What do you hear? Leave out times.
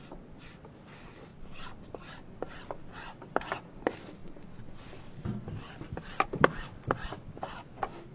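Food preparation on a wooden board: irregular knocks and scraping, like a knife cutting and hands working dough.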